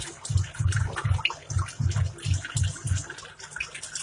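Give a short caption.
Aquarium aeration: air bubbling up through the water, with many small crackles and splashes at the surface.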